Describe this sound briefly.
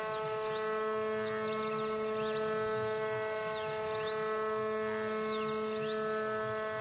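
CNC router running an adaptive clearing toolpath: the spindle whines at a steady pitch.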